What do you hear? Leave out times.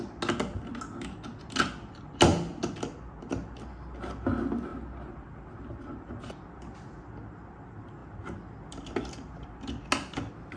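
Plastic Paw Patrol Chase toy monster truck being handled on a tabletop: irregular clicks, taps and knocks of its plastic parts, with a few short stretches of rubbing and rattling as a figure is fitted into the cab.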